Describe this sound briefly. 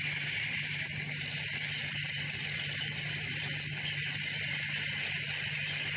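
Hailstorm: hail pelting down in strong wind, a steady rattling hiss with no letup.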